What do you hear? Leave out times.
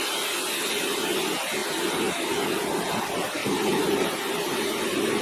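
Bench grinder's wire wheel running at speed with a steel breaker bar held against it, brushing off surface rust: a steady whirring with an even hiss over it.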